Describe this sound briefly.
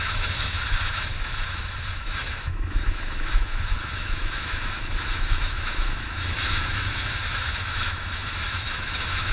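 Honda XR600 enduro motorcycle on the move, its single-cylinder four-stroke engine running steadily under wind buffeting on the microphone.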